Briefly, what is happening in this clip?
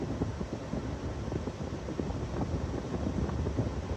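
A 2007 Honda Odyssey's A/C blower runs steadily, a constant rush of air from the dash vent. The system has just been recharged with refrigerant and is blowing cold.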